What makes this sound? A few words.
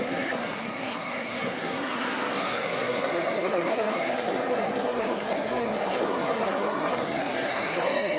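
roller coaster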